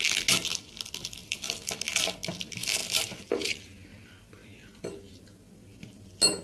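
Metal fork pressing and cutting through crisp, flaky walnut-filled ay baklava: crackling and crunching of the pastry for about four seconds, then a few faint clicks and one sharp clink of the fork against the china plate near the end.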